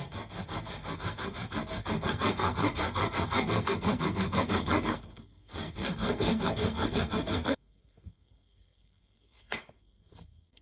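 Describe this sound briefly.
Hacksaw blade cutting through blue PVC pipe with rapid back-and-forth strokes. After a pause.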